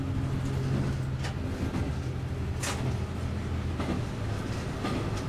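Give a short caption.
Tosa Kuroshio Railway 9640 series diesel railcar running on plain track: a steady diesel engine drone with irregular clicks from the wheels on the rails.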